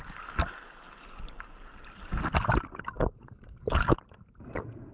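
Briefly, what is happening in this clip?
Sea water sloshing, gurgling and splashing around the camera as it rides in the waves at the surface and dips under, coming in irregular surges.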